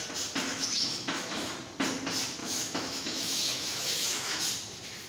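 Chalk writing on a chalkboard: a quick, irregular run of short scratches and taps as a line of a formula is written.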